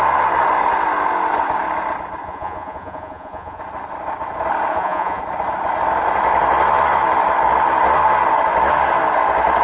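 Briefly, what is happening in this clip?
Off-road trail motorcycle engine running, its revs rising and falling again and again.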